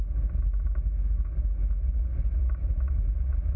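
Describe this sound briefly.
Wind rushing over the microphone of a camera mounted on a hang glider in flight: a loud, steady low rumble with a fainter rush of air above it.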